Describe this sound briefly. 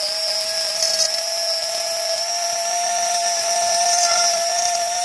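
Dremel rotary tool running at high speed with a steady whine as its bit carves a recess into a foam fuselage.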